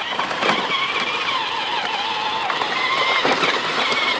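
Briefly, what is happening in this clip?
Electric motor and gears of a battery-powered ride-on toy truck whining as it drives, the pitch wavering.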